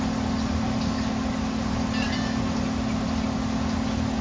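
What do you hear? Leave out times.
A steady low hum from a running motor or appliance, with a few faint ticks over it.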